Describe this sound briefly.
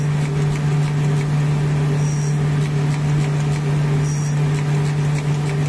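CNC bangle-cutting machine running with a steady motor hum while its spinning cutter cuts a notched pattern into a gold bangle.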